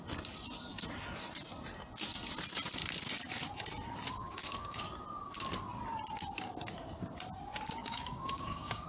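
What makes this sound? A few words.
siren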